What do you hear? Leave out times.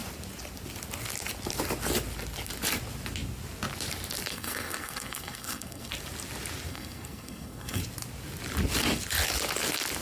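Hands squishing, stretching and pressing glossy slime.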